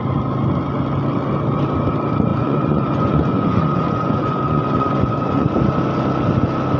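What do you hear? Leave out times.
A vehicle driving along a rough village road.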